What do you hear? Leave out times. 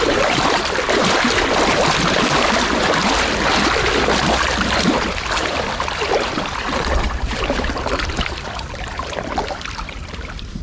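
Water splashing and churning as swim fins kick hard behind an inflatable float tube, driving it along.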